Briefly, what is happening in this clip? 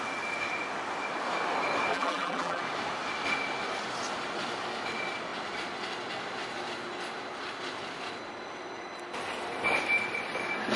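Tram wheels squealing on curved street track, a high steady screech over the running rumble, with a string of clicks as the wheels cross rail joints and points while the tram passes close.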